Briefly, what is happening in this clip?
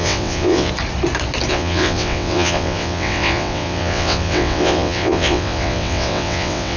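Several cats eating dry kibble from a bowl: irregular small crunches and clicks of chewing and of kibble against the dish.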